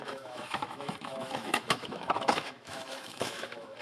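Crinkling, crackling and tapping of trading-card packaging being handled: a quick, irregular run of sharp crackles and taps.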